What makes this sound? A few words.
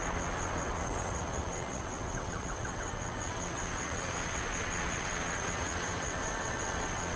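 insects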